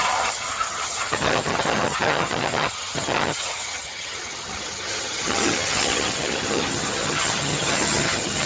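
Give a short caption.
High-pressure car-wash spray wand blasting rinse water onto a car's wheel and body: a loud, continuous hiss of the water jet that swells and dips as the spray sweeps across the surfaces.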